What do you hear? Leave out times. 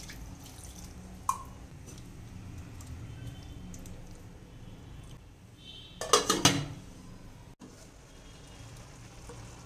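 Ripe mango pieces cooking in a nonstick pan over a steady sizzle, with a wooden spatula stirring and mashing the pulp against the pan. There are frequent small scrapes and clicks, and three louder knocks and scrapes of the spatula against the pan.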